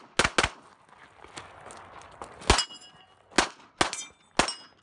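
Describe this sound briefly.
Gunshots in quick strings.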